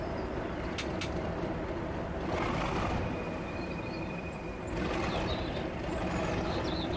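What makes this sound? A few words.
locomotive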